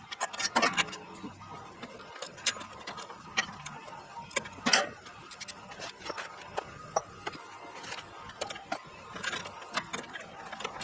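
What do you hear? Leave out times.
Hand tools working bolts on a steel sawmill head.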